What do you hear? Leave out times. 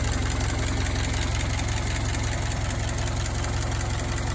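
Ford Model T farm truck's four-cylinder flathead engine running steadily at idle.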